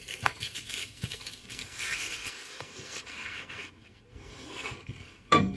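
A brief hiss of brake parts cleaner at the start, then a rag rubbing and wiping the inside of a new steel brake rotor to clean off its anti-rust oil. Near the end there is a single sharp knock as the rotor is handled.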